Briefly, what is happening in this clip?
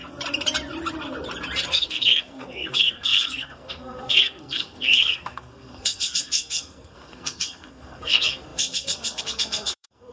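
A flock of budgerigars chirping and chattering in rapid, overlapping calls.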